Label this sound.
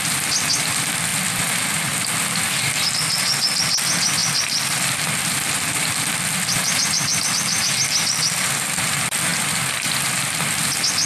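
sunbird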